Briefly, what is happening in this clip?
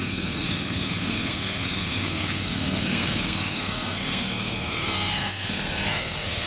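Electric 450-size RC helicopter (HK 450 T-Rex clone) in flight: a steady high whine from the brushless motor and gears over the whoosh of the rotor blades.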